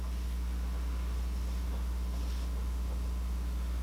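Steady low hum with a faint even hiss: the background noise of the recording, with no other clear sound.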